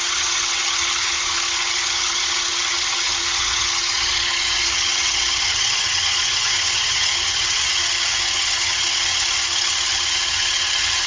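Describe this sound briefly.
Xiaomi portable electric air pump running steadily, inflating a ball through its needle adapter in ball mode.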